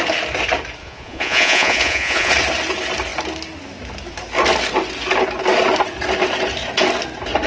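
Large plastic toy dump truck pushed across concrete paving stones, its plastic wheels and body scraping and rattling. A run of sharp clacks comes in the second half.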